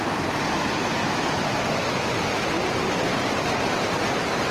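Muddy floodwater of the rain-swollen Rispana river pouring over a drop like a waterfall and rushing past, a loud, steady rush of water.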